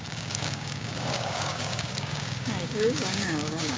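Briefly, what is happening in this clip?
Clear plastic bag crinkling and rustling as hands pack damp coconut coir around a desert rose cutting, with small irregular crackles throughout.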